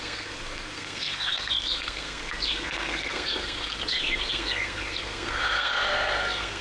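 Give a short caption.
Songbirds singing in the background.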